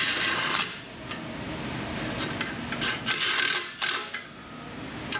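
Mechanic's tools working on the new catalytic converter's exhaust bolts: three bursts of metallic rattling and scraping, one right at the start and two around two and a half and three and a half seconds in, with a few sharp knocks between them.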